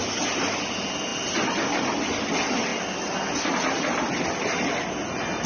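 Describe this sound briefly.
Automatic corrugated paperboard partition assembly machine running: a steady mechanical clatter.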